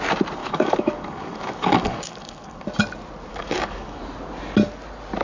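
Frozen smoked pork ribs being taken from a plastic tub and dropped into an Afghan kazan pot: a handful of separate knocks and clunks, the loudest about four and a half seconds in.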